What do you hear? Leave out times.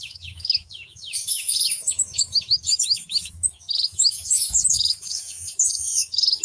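Munias (small estrildid finches) chirping and twittering in an aviary. Many high, thin calls overlap throughout.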